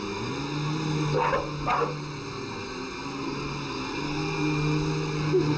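Dog barking twice in quick succession about one and a half seconds in, over the steady whine of a running vacuum cleaner. A sharp thump near the end.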